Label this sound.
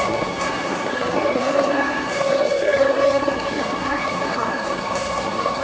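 machinery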